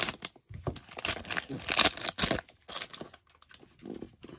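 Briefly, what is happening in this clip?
Plastic wrapper of a Topps baseball card pack being torn open and crinkled.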